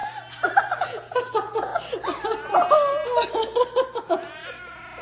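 A person laughing, a long run of high-pitched giggling that trails off about four and a half seconds in.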